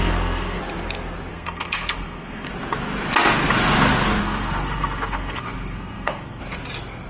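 Hand screwdriver turning screws in the sheet-metal frame over a photocopier's circuit board: two spells of scraping turns with a few sharp metallic clicks, the loudest about three seconds in.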